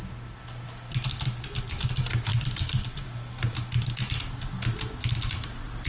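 Typing on a computer keyboard: a quick, irregular run of key clicks over a steady low hum.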